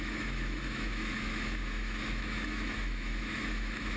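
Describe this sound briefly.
Rotax 447 two-cylinder two-stroke engine of a Pegasus XL microlight trike running at a steady cruise, under a heavy rumble of wind buffeting the wing-mounted camera in flight.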